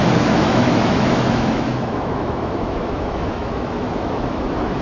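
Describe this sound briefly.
A speeding motorboat's engine running under the loud rush of its spray.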